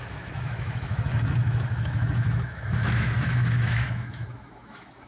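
A homemade magnet-driven crankshaft machine with a heavy flywheel, powered by a small 12 V electric motor, running at speed: a low, fast, rhythmic rumble and clatter. It drops away near the end.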